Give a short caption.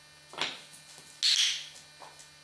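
Steady low electrical mains hum, broken by a few sharp clicks or knocks.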